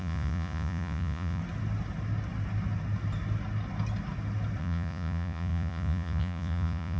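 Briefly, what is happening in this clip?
Heavy diesel engine idling steadily at a constant low pitch, with no revving.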